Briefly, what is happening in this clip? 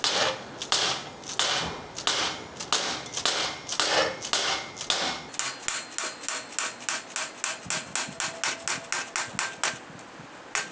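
Hammer blows on a Park Tool CCP-22 crank puller fitted to a bicycle crank arm that is stuck tight on its bottom-bracket spindle.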